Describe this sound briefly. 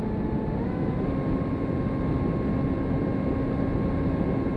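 Electric motor and propeller of an F27 RC plane whining in flight, heard from its onboard camera over steady wind rush. The pitch steps up and down with the throttle.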